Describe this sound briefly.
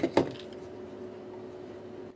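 Scattered light clicks and taps of small plywood case parts and screwdrivers being handled and set down on a workbench mat, over a faint steady hum.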